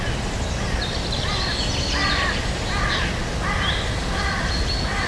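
Birds calling repeatedly, a short call about once a second, over a steady low rumble of outdoor ambience.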